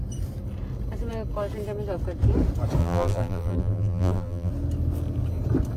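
Steady low engine and road rumble heard from inside a moving car's cabin, with quiet talking over it and a short low bump a little under two and a half seconds in.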